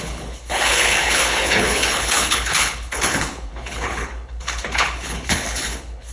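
Rustling of a plastic trash bag, then a few sharp clicks and knocks as the apartment's front door is unlocked and pulled open.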